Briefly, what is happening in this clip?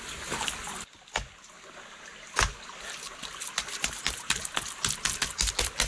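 Stream trickling steadily.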